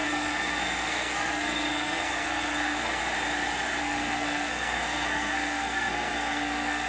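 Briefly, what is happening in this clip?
Carpet extractor's vacuum running steadily as the cleaning wand is worked across a shag area rug, sucking water and soil back out of the pile during hot-water extraction. It is a constant whooshing suction with a steady low hum and a higher whine.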